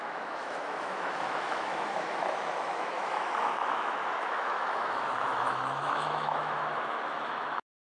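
Road traffic: a steady, loud rush of passing vehicles, with a vehicle engine's low hum joining about four and a half seconds in.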